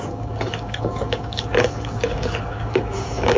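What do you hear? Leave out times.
Someone chewing and crunching sour candy close to the microphone.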